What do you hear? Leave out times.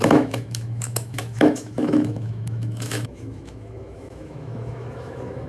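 Sharp clicks and knocks of hard plastic as granola cakes are loaded into a clear plastic dispenser.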